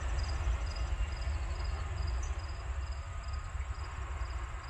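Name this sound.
cricket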